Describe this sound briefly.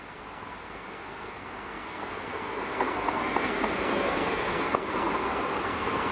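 SJ X40 double-deck electric multiple unit passing at speed. The rumble of its wheels on the rails swells as it comes by and fades as it heads off into the tunnel.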